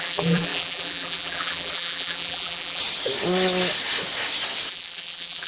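Compressed-air blow gun giving a steady high hiss as it blows dust off a copper-clad PCB blank.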